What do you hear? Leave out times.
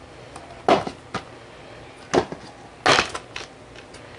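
Plastic DVD cases being handled on a wooden floor: irregular clicks, snaps and knocks in clusters as cases are opened, closed, set down and slid about.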